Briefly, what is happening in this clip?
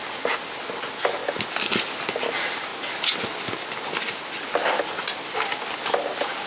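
Maltese puppies moving about on a hard floor and in a bedding-lined cardboard box: scattered light taps and scuffles of small paws.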